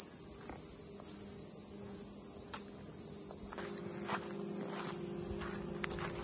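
A steady, high-pitched chorus of insects shrilling in wooded scrub. About three and a half seconds in it drops suddenly to a fainter chorus, with a few soft taps.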